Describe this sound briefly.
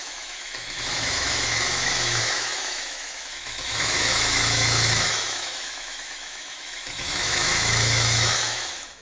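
Handheld electric hair-injection machine running as it punches curly hair into a lace wig base.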